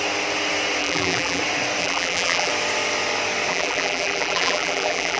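Steady background hum and hiss, with no distinct knocks or clicks.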